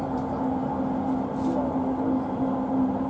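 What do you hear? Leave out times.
LRT Jabodebek light-rail train running along its elevated track, heard from inside the front cab: steady rumble of the wheels on the rails with a constant low hum.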